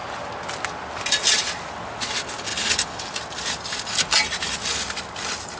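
Tool scraping and knocking inside a wood boiler's firebox as ash and coals are raked out, in short irregular strokes with one sharper clink about four seconds in.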